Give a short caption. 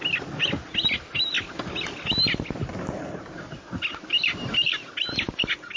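Chukar partridges calling.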